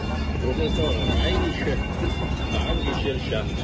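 Voices of several people talking in the background, over a steady low rumble.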